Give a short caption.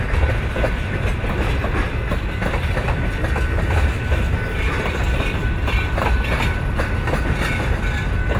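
Freight train cars rolling past at track side: a steady low rumble with the clickety-clack of steel wheels over rail joints, and a faint steady whine above it.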